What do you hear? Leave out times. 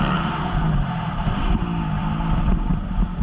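2014 Honda CRF 250's single-cylinder four-stroke engine racing on a motocross track, its pitch rising and falling over and over as the rider accelerates, shifts and backs off, under a steady rumble of wind and track noise.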